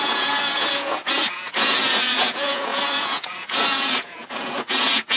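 Electric drive motors and gearboxes of a 1/24 scale Diecast Masters RC bulldozer whirring in repeated short start-and-stop spurts as it drives and steers.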